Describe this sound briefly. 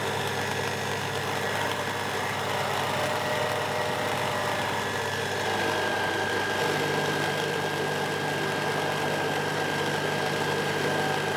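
Sherline benchtop milling machine running steadily, its 10 mm end mill taking a light cut along the side of a mahogany rifle stock as the table is fed by hand.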